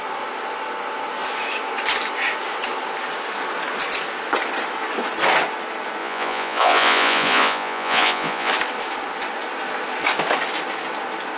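Scattered knocks and clicks, with a longer rustling burst about six and a half seconds in, over a steady background hiss.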